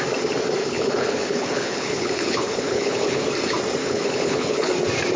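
Water boiling in a metal steamer pot over a wood fire, a steady bubbling hiss with scattered faint clicks.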